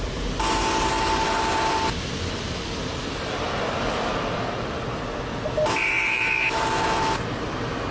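A car horn sounding three long honks of about a second and a half each: one about half a second in, one about five and a half seconds in, and one near the end. Between them there is a steady low rumble.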